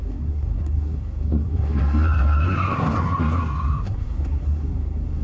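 Car engine running, then tyres squealing for about two seconds as the car pulls away hard, the squeal sliding slightly down in pitch before it stops.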